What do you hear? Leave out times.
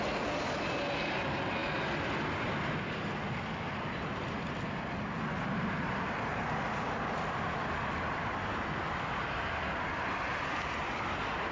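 Boeing 777-200 airliner's twin jet engines on landing: a steady, loud rush of jet noise.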